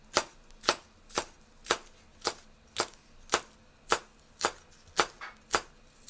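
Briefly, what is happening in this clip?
Chef's knife chopping green onion on a plastic cutting board: sharp knocks of the blade on the board.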